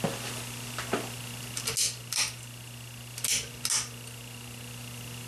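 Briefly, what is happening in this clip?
A new 42-inch Hampton Bay Littleton ceiling fan running: a steady motor hum with a thin high whine, its bearings noisy out of the box.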